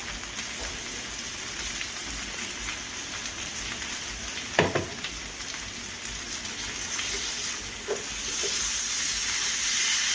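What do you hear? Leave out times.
Sauced lamb, duck and kebab meat sizzling on an electric indoor grill, a steady frying hiss.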